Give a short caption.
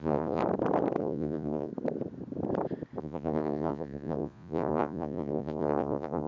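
Irregular rustling and wind buffeting on the microphone of a camera held close to a dog nosing through grass.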